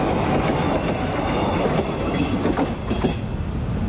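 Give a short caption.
Commuter electric train passing close by at a level crossing, its wheels clattering over the rail joints.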